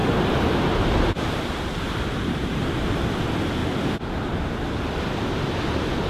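Ocean surf breaking and washing up a sandy beach, a steady rush of noise with some wind on the microphone. The sound dips for an instant twice, about one and four seconds in.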